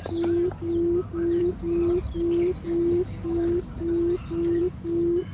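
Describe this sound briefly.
Barred buttonquail giving its low 'um' hooting call.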